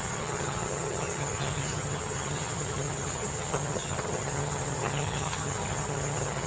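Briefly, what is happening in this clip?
Insects trilling steadily in one high, unbroken tone, with a low rumble underneath.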